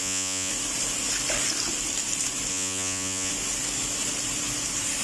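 Chopped onions frying in oil in a pot, a steady gentle sizzle, with a faint steady low hum underneath.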